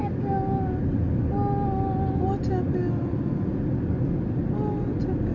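Steady low rumble of a car driving on an unpaved dirt road, heard from inside the cabin. Over it a soft voice hums a few drawn-out, wavering notes.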